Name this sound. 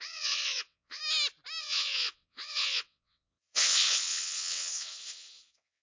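animal call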